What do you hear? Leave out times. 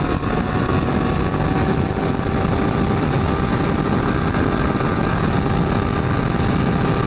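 Honda CB650F inline-four engine running at road speed.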